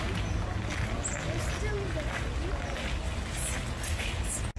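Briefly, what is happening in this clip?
Indistinct, distant voices over a steady low wind rumble on the microphone.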